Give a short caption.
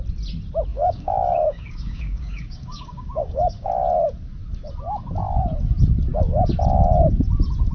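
Spotted doves cooing in long runs of quick, repeated notes broken by short pauses.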